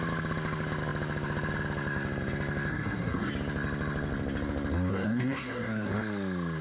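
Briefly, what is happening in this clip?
Two-stroke clearing saw with a circular blade running near idle and revved up and down in short bursts as it cuts saplings and brush. The revs come in three groups.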